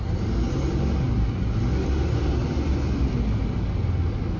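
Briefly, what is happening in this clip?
Buses running and manoeuvring at a bus station, engines rumbling steadily.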